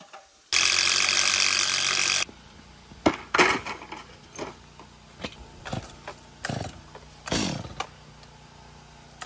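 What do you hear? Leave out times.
Gas chainsaw revving up and down in short bursts.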